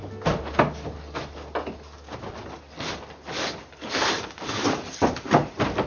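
A stuck old wooden-framed glass sliding door being forced along its track: irregular knocks and rattles, with a longer scrape about three and a half seconds in as it starts to move.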